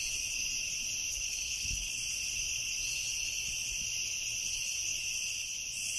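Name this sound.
crickets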